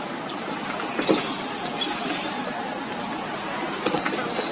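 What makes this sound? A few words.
ambience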